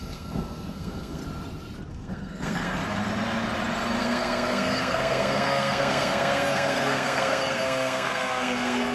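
Freight train of container wagons braking as it rolls into a station siding: a loud mix of brake squeal and hiss with several steady squealing tones sets in about two and a half seconds in and cuts off sharply near the end.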